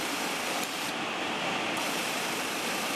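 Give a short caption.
Industrial edge-binding sewing machine running fast, stitching binding tape around a quilt's edge with a dense, rapid mechanical chatter. The sound drops out briefly several times.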